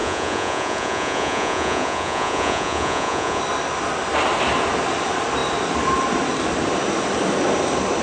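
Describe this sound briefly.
R68 subway car running through the tunnel, heard from inside the car: a steady, loud rumble and hiss of steel wheels on the rails, with a faint whine.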